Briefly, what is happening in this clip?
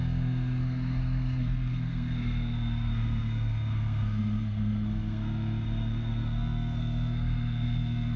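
Triumph Street Triple 675's inline three-cylinder engine running at steady revs while riding at low speed.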